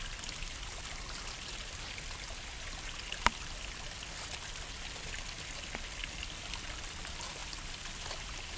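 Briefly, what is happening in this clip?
Steady rushing noise of running water.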